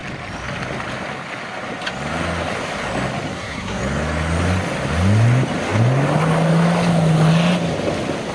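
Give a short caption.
Toyota Land Cruiser 80-series engine revving hard several times, pitch rising with each rev, as the truck churns through broken shore ice with a rough rushing noise.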